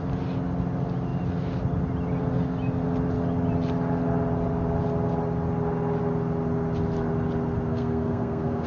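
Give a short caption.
An engine running steadily at an even idle, a low hum that barely changes pitch. A few faint clicks sound over it.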